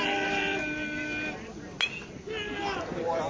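Voices on the field calling out, one long drawn-out shout near the start, then a single sharp crack of a metal baseball bat hitting the pitch about one and a half seconds in, followed by more shouting.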